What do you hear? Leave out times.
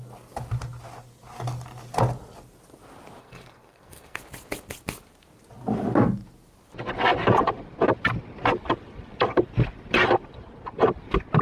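Fried donuts being rolled and pressed in cinnamon sugar in a metal baking tray: gritty scraping and rubbing, with irregular clicks and knocks of metal trays and a wire skimmer.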